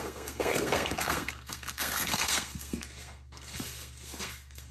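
Clear plastic sleeve around a rolled canvas crinkling and rustling as it is handled and unwrapped. The crinkling is loudest in the first three seconds, then thins to quieter small rustles and ticks.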